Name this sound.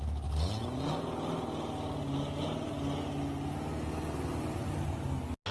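car engine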